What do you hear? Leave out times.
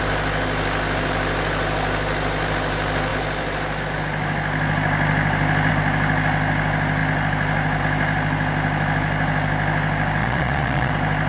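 Kubota V2203 diesel engine idling steadily at an even speed.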